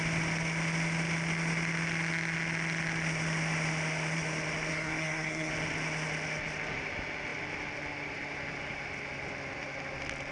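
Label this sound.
vehicle engine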